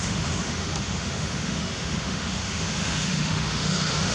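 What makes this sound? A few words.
background rumble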